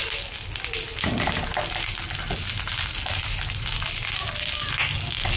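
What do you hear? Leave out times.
Coconut oil sizzling and crackling under a banana-leaf fish parcel on a hot cast-iron tawa, with many small pops.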